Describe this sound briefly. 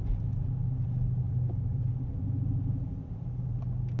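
Chrysler 300S's 5.7-litre Hemi V8, its resonators deleted and Magnaflow mufflers fitted, heard from inside the cabin under hard acceleration.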